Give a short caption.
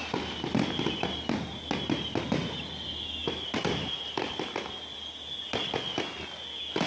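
Fireworks display: aerial shells bursting overhead in a rapid, irregular volley of bangs, several close together at times.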